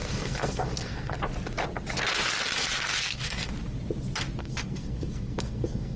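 Dry-erase marker and eraser working on a whiteboard: a run of short scratchy strokes and taps, with a louder, longer rubbing stretch about two seconds in.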